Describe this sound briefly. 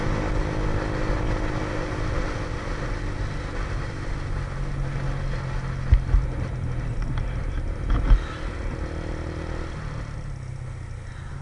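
Motorcycle engine running at road speed under a steady low rumble, its pitch rising and falling with the throttle.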